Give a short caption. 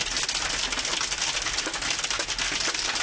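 Hail and rain pelting a car's roof and windshield: a loud, dense, steady clatter of countless small hits, heard from inside the cabin.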